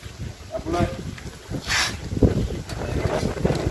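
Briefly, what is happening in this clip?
Hammer and chisel knocking into a plastered masonry wall, chiselling out the cracks so they can be filled with cement.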